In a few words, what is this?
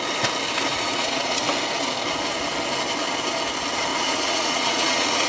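propane torch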